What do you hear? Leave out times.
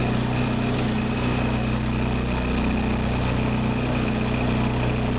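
Mud recycler shale shaker running, its twin electric vibrator motors humming steadily.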